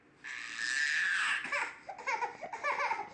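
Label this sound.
baby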